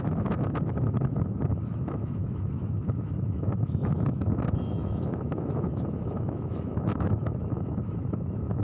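Loud wind buffeting on the microphone of a moving vehicle, over steady engine and road noise, with scattered short crackles.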